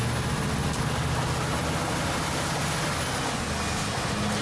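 Scania R 730's 16.4-litre V8 diesel engine running steadily under way, a low even drone heard from inside the truck's cab.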